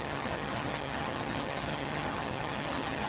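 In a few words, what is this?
background noise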